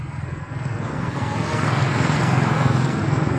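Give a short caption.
A motor engine running and growing steadily louder, as if approaching.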